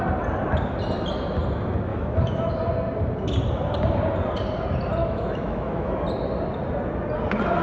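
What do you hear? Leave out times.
Basketball game in a gym: a basketball dribbled on the hardwood court, sneakers squeaking, and the crowd's chatter and shouts echoing around the hall.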